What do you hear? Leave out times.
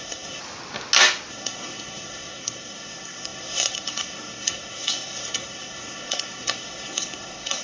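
Small irregular clicks and taps from fingers working a laptop screen's video cable connector and tape against the back of the LCD panel.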